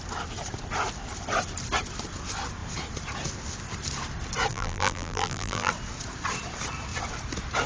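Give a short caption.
Large dogs play-fighting, with their vocal sounds and many short, sharp sounds of the scuffle coming thick and fast.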